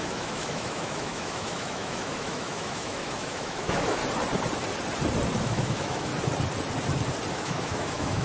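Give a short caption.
Steady rain falling, with thunder.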